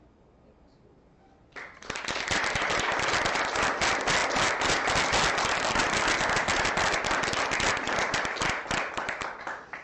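Audience applauding: many hands clapping, starting suddenly about one and a half seconds in and dying away shortly before the end.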